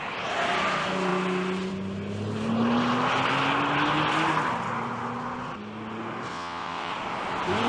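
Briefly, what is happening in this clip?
2022 Nissan GT-R's 3.8-litre twin-turbo V6 engine and exhaust at speed on a race track, in several passes. The revs climb and drop again as the car comes by, and the sound swells and fades.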